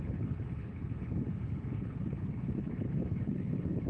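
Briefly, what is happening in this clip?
Steady low rumble of wind on the microphone mixed with the drone of a boat's engine, with no distinct events.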